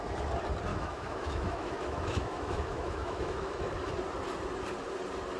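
3½-inch gauge miniature steam train running, hauled by a Lilla live-steam locomotive: a steady rumble of small wheels on the rails, with a few sharp clicks about halfway through and again later.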